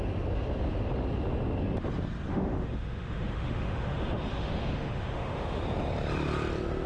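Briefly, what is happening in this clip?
A moving road vehicle.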